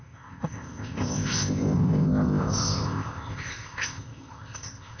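Scattered short, high-pitched animal chirps and squeaks over a low murmur that swells and fades between about one and three and a half seconds in.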